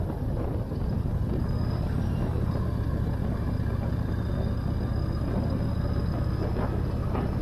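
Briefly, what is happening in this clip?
Yamaha Raider's air-cooled V-twin running steadily at cruising speed, a low even drone under road and wind noise from the moving motorcycle.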